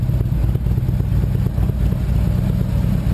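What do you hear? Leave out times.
2015 Harley-Davidson Street Glide Special's air-cooled Twin Cam 103 V-twin running steadily, with no revving, through Vance & Hines Power Duals headers and 4½-inch High Output slip-on mufflers fitted with their baffles, and a Screaming Eagle open air cleaner. The exhaust note is loud and deep.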